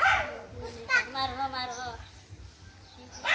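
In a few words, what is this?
dog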